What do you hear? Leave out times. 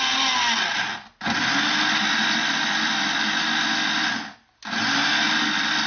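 Moulinex countertop blender motor running, blending a cake batter with cocoa.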